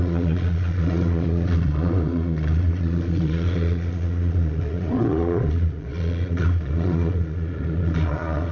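Action-film fight soundtrack: a constant deep rumble with roars as the Hulk fights, and a man's voice breaking in near the end.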